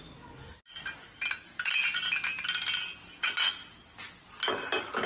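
Glass light bulbs clinking and knocking against each other, in a run of irregular sharp clinks and clicks, the loudest about two seconds in.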